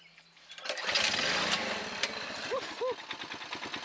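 A mini bike's HiSun 196cc single-cylinder engine being pull-started: it catches about a second in and runs with a rapid, even firing beat. This is its first start on a newly fitted Mikuni VM22 clone carburettor.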